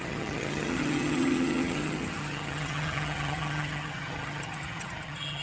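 A motor vehicle engine running close by. It is loudest about a second in, and its pitch then drops lower.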